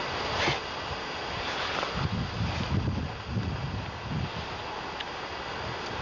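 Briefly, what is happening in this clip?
Wind buffeting a camcorder microphone outdoors: an uneven, gusting low rumble that swells and drops, over a thin steady high whine.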